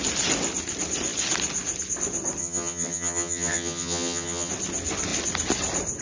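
An insect trilling: a steady, high-pitched, evenly pulsing trill that stops near the end, with two faint clicks along the way.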